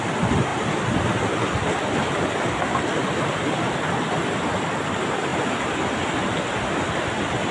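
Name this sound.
stream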